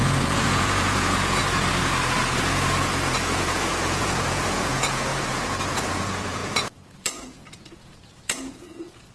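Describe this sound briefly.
Sledgehammer and hand-hammer blows on a red-hot car axle resting on an anvil.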